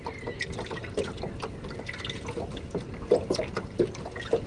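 Water splashing and dripping at the side of a boat as a rubber landing net is dipped into it: many small irregular splashes, two louder ones a little over three and four seconds in.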